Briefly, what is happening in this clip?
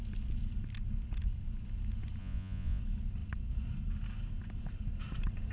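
Heavy low drone of a Sterling plow truck's diesel engine heard from inside the cab.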